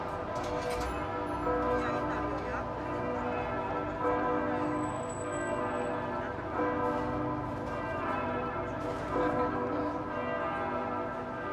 Mitte, Berlin, Germany - Museum Insel